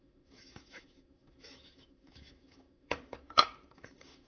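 Small objects being handled: a box and its contents, giving a few light clicks and rustles, then two sharper clicks about three and three and a half seconds in.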